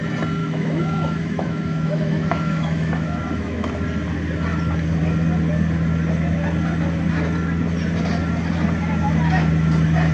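Komatsu mini excavator running, its diesel engine note strengthening a few seconds in, with its travel/motion alarm beeping in a steady repeating run as the machine moves. Sharp knocks of hand tools on paving blocks are scattered through.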